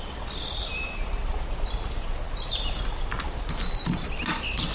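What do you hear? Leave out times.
Metal spoon stirring chopped dark chocolate into cream in a ceramic bowl.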